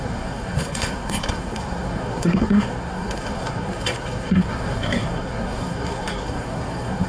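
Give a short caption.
Light kitchen handling sounds: a scattering of short knocks and clinks as buttered toast is handled on a metal wire rack and a ceramic plate.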